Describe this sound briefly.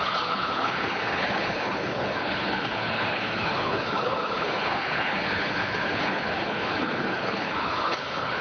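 Skateboard wheels rolling on a wooden vert ramp, a steady rumble, with voices of onlookers underneath.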